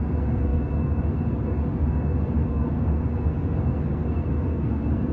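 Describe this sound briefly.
Steady drone of an airliner in cruise heard from inside the passenger cabin: engine and airflow noise, even and unbroken, with a deep low end and a few faint steady tones.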